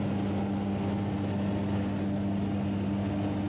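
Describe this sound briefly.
Propeller aircraft's engine heard from inside the cabin: a steady drone with a constant low hum that holds the same pitch throughout.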